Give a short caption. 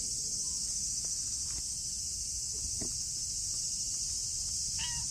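Orange tabby cat meowing several times in short, curving calls.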